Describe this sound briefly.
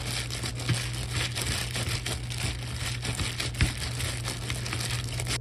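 A hand in a disposable plastic glove mixing and kneading sliced raw beef in a stainless steel tray.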